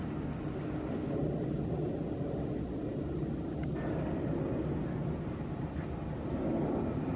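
Airbus A320 jet airliner climbing out after takeoff, its engines heard from the ground as a steady low rumble.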